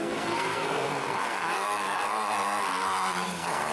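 Small single-seater race car's engine revving hard under throttle, its pitch swinging up and down from about one and a half seconds in as the car slides through loose dirt and powers back onto the track.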